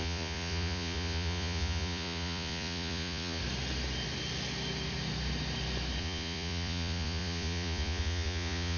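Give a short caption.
Volvo FH750's 16-litre straight-six diesel running at low revs as the truck manoeuvres slowly.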